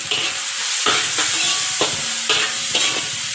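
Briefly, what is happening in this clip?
Sliced onions sizzling in a large metal wok.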